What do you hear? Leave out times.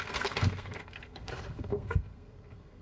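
Plastic wrap and plastic bags crinkling and rustling in repeated bursts as cut crumble bars are wrapped and bagged.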